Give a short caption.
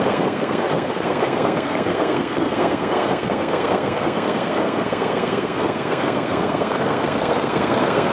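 Steady rush of wind and road noise with the engine of a Yamaha XT1200Z Super Ténéré parallel-twin motorcycle running at road speed.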